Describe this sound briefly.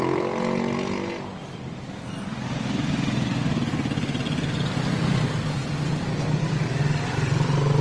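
A motor vehicle engine running.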